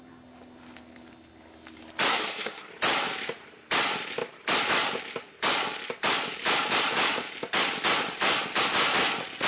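Semi-automatic Browning 1919A4 fired rapidly: about twenty shots beginning a little over one and a half seconds in, the pace quickening to about three a second.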